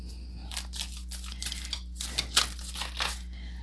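A deck of tarot cards being shuffled by hand: a run of quick, irregular papery flicks and slaps of card stock, over a steady low hum.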